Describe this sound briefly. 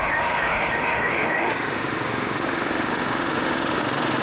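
A motor engine passing by.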